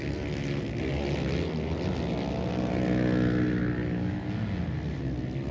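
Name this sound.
motorcycle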